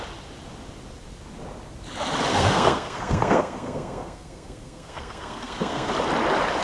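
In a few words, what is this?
sea waves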